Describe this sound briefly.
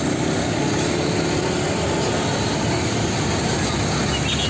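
Road traffic.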